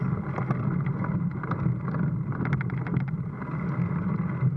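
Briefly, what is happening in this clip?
Steady rumble and wind noise of a mountain bike riding up rough village streets, with a few sharp clicks and knocks.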